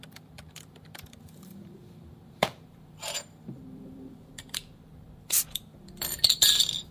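Glass beer bottle and drinking glass clinking and knocking as they are handled and set down: a scattering of sharp clinks, the loudest about two and a half seconds in, and a cluster about six and a half seconds in with a short hiss.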